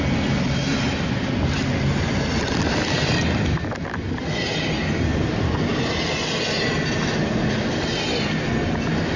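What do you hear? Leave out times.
Intermodal freight train of double-stack well cars rolling past close by: a loud, steady rumble of wheels on rail.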